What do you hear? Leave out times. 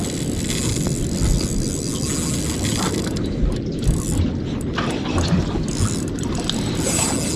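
Steady wind and water noise buffeting the microphone on a small boat at sea, with a few dull knocks, under the cranking of a spinning reel as a heavy fish is reeled up from the bottom.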